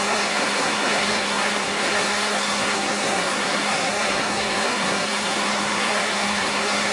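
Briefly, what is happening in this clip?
Pressure washer running, a steady motor hum under the loud hiss of its water jet spraying a truck's wheel and tire.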